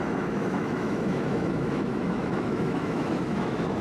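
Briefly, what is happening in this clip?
An R46 subway train comes in through the tunnel and pulls into the station, its wheels clattering steadily over the rail joints. A faint high whine falls slowly in pitch as the train slows.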